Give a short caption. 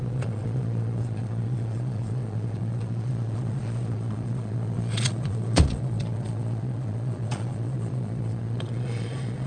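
Pencil faintly scratching on drawing paper in small strokes, over a steady low hum.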